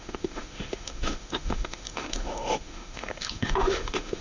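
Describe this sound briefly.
Close-miked biting and chewing of a soft, crumbly food eaten by hand, with wet mouth sounds and irregular small crunches and clicks.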